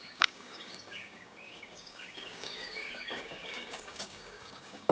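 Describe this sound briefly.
Quails giving soft, short chirping calls over and over, with a few sharp knocks and rustles.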